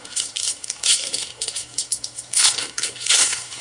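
An NBA Hoops trading card pack's wrapper being torn open and crinkled by hand, a run of short rips with the loudest two about two and a half and three and a half seconds in.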